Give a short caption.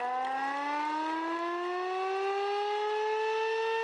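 Fire station siren winding up.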